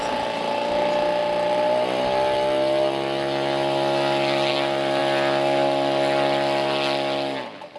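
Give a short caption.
Engine of a large radio-controlled model biplane running under power during a low pass.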